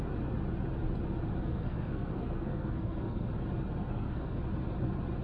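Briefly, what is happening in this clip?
Honda Civic on the road: a steady low rumble of tyre and engine noise, with a few low thumps in the latter part.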